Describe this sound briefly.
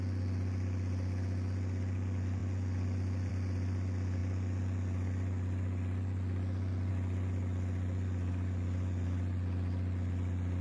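Zetor Crystal 16145 tractor's six-cylinder turbo-diesel engine running at steady revs while the tractor drives along, a loud, even low drone that does not change pitch.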